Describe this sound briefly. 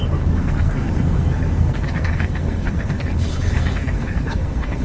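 Ducks quacking in several short runs of rapid calls, over a steady low rumble.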